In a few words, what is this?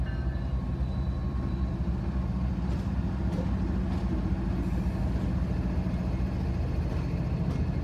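freight train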